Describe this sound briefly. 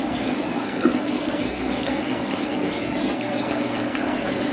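Graphite pencil scratching on paper in short hatching and shading strokes, faint under a steady background hiss and hum.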